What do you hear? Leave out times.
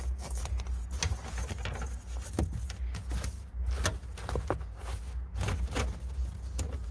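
Irregular clicks and knocks of loose storage-compartment trim, a metal frame and its panel, being shifted and set down on the carpeted floor, over a steady low rumble. The parts are loose because their bolt-down hardware is missing.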